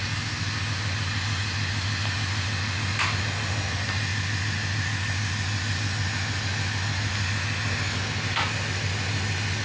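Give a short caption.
Glassblowing bench torch burning steadily over a low hum.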